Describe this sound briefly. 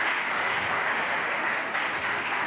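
Audience applauding.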